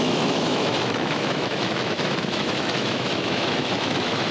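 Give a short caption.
Twin-engine ProKart running at speed on track, heard from an onboard camera with strong wind noise on the microphone. The engine note comes and goes under the wind.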